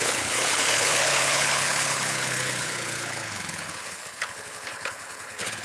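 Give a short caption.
1996 Polaris 425 Magnum ATV's single-cylinder four-stroke engine running and revving up and down while being ridden. It fades as the quad moves off, with a few sharp clicks in the quieter middle.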